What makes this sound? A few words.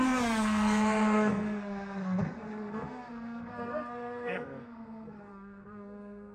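race car engine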